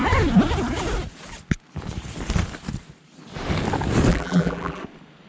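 Tent door zipper being pulled open in three strokes, with the nylon fabric rustling, and a sharp click about one and a half seconds in.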